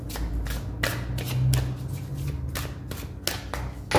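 A deck of tarot cards being shuffled by hand: a run of quick, irregular clicks as the cards strike one another.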